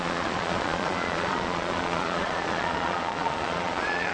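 Steady rush of moving water in an indoor water park's lazy river, with faint distant children's voices calling over it.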